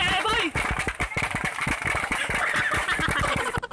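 Loud, distorted phone-recorded audio of people shouting among a crowd, full of crackle. It cuts in abruptly just after the start and cuts off just before the end.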